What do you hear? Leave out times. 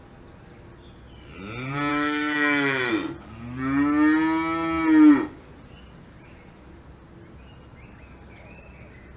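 Cattle mooing.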